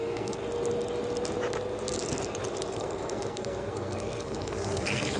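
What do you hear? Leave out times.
Light clicks and rustling of a plastic toy airliner and the recording phone being handled over a tabletop.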